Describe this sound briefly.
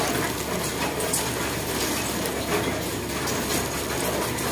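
Gloved hands scooping dressed mushroom salad out of a pan onto a stainless-steel platter: faint rustling and scattered light clicks over a steady background hiss.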